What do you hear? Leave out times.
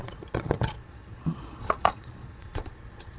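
Light clinking and tapping of art supplies being handled on a work table.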